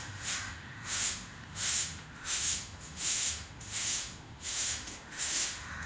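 Short-handled broom sweeping a concrete floor: a steady run of dry swishes, about two strokes a second.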